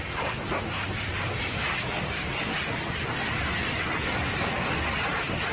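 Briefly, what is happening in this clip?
Hot-water pressure washer lance spraying against a truck's steel bodywork and trailer frame: a steady hiss of the jet with water splattering off the metal.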